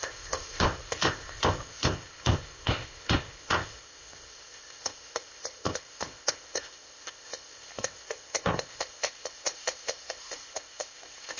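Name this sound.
knocking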